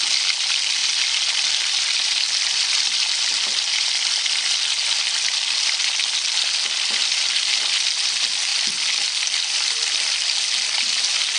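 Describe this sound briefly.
Marinated chicken pieces shallow-frying in hot oil in a black iron wok.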